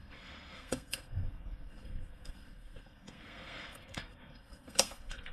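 Plastic pieces of a Meffert's Megaminx being fitted back into the puzzle by hand, with a few sharp scattered clicks and soft rubbing of plastic on plastic.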